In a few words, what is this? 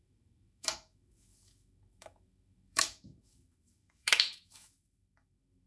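slime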